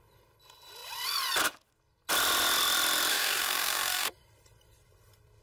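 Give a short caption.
Cordless power driver sinking a screw into pine framing.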